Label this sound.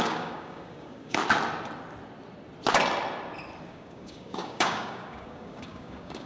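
squash ball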